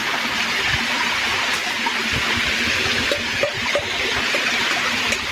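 Creek water running over rocks: a steady hiss with small gurgles and splashes scattered through it.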